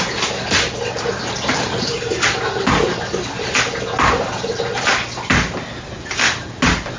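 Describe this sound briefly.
Bare feet hopping and landing on a yoga mat over a hard floor: quick, faint taps from low tuck jumps in a plank.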